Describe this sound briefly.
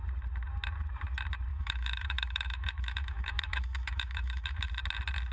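Golf cart driving over asphalt, heard from a camera riding on it: a steady low rumble of wind on the microphone, with the cart's rattling and tyre noise on top.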